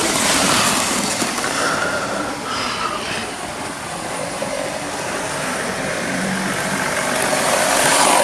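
Hornby Pendolino model train running on its track, its electric motor and wheels on the rails giving a steady whir. It is louder as the train passes close at the start, fades as it goes around, and swells again near the end as it comes back.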